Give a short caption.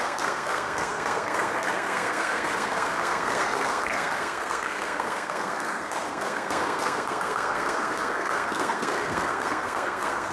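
Audience applauding steadily, many hands clapping in an even, dense patter.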